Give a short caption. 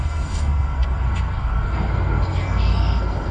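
A spinning rod and reel being handled during a cast.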